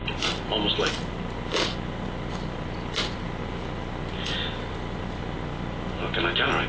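Someone eating popcorn: a few separate sharp crunches, then a denser run of crunching and rustling that builds to its loudest near the end.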